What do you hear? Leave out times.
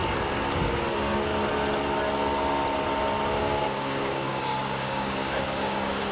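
A steady motor hum made of several held tones over a low rumble.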